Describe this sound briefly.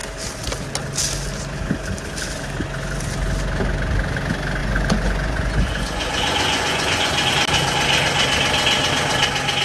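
A vehicle engine running steadily.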